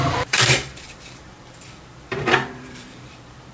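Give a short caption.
3D printer running a print, its stepper motors whining in pitches that rise and fall as the print head speeds up and slows down.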